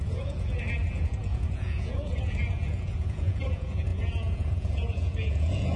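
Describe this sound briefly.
Cadillac CTS coupe's engine running steadily at the drag-strip start line.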